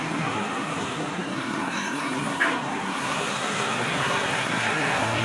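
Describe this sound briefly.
Steady traffic noise.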